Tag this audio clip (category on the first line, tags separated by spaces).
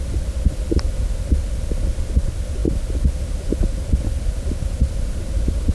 Sound effects > Human sounds and actions
anatomy beat blood body heart heart-beat heartbeat horror medical pulse pumping stethoscope thump